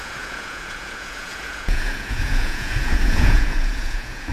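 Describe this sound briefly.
Whitewater of a river rapid rushing steadily around an inflatable raft.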